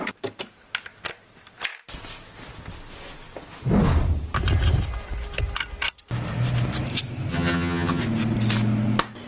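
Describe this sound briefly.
Workshop tools and hardware being handled: a run of short clatters, clicks, knocks and metal scrapes.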